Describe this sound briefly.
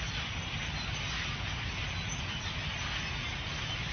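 Steady chatter of a large flock of migrating birds, many calls overlapping into one continuous din, over a low steady rumble.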